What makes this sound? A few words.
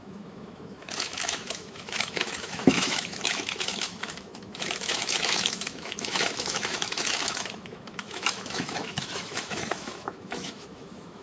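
plastic bag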